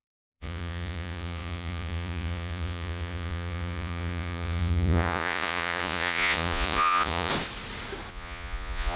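Wind rushing over the microphone with the drone of a small aircraft's engine. It starts suddenly after a moment of silence and grows louder and hissier about five seconds in.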